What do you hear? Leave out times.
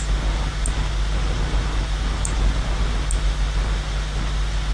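Computer mouse clicking: about seven short, sharp clicks spaced unevenly, over a faint low steady hum.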